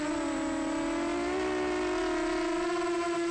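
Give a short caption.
Walkera Runner 250 quadcopter's four brushless motors and propellers whining loudly, close to the onboard camera, the pitch wavering up and down as the throttle changes.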